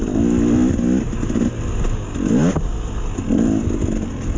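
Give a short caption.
Dirt bike engine revving hard and falling back again and again as it is ridden fast.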